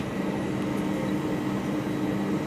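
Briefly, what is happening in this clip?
Cabin noise of an Airbus A319 taxiing: a steady engine hum carrying a couple of low tones.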